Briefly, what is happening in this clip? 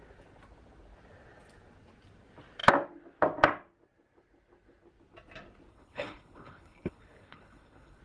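Metal clinks and knocks from lead jig-head castings and tools being handled on a workbench.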